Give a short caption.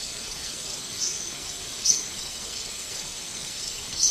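A steady, high-pitched insect chorus.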